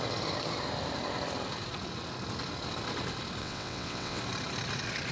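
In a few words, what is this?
bicycle engine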